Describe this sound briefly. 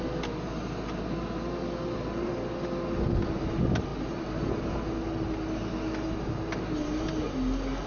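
Compact wheel loader's engine running, heard from inside the cab, its pitch drifting up and down a little as the machine drives and works. Several heavy knocks and clunks break in.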